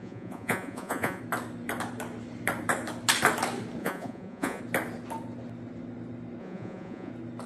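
Table tennis rally: the plastic ball clicking off paddles and bouncing on the table in quick succession, the sharpest hits about three seconds in. The clicks pause about four and a half seconds in and start again near the end, over a steady low hum.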